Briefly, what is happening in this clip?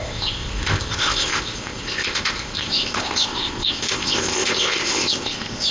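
Chickens calling, with scattered knocks and clatters.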